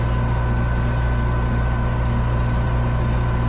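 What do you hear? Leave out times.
Universal U650 tractor's four-cylinder diesel engine running steadily under load while pulling a seed drill, heard from inside the cab. A steady high whine sits over the engine note.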